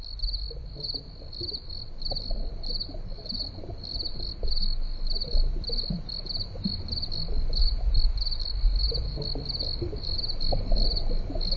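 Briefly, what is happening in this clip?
Crickets chirping in a steady, rapid, high pulsing that never lets up, over a low uneven rumble that swells and fades.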